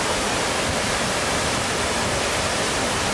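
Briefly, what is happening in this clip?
Haypress Creek waterfall, a steady rush of falling water.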